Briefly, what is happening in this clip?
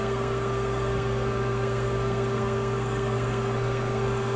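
A faint, steady electrical hum made of several fixed tones.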